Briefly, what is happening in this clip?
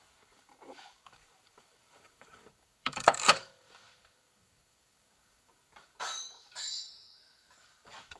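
Hand-tool work on a 2006 Kia Sportage's serpentine belt and tensioner: scattered clicks and knocks of metal tools and parts.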